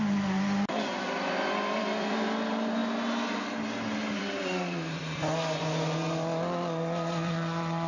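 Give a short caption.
Race car engines at high revs climbing a hillclimb course, the engine note rising and dropping repeatedly with gear changes and throttle lifts.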